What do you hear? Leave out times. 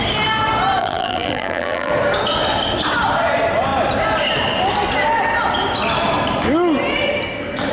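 Gym game noise, with sneakers squeaking on the hardwood, a ball bouncing and spectators' voices.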